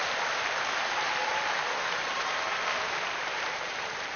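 Studio audience applauding, the applause easing off slightly toward the end.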